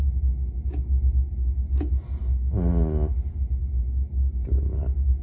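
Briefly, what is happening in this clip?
Tube tester in use: a steady low hum throughout.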